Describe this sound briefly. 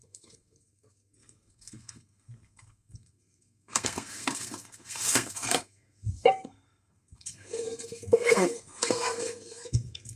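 Spoon scraping a wet potato mixture out of a pot into a foil baking tray, with the clatter of the spoon against the pot.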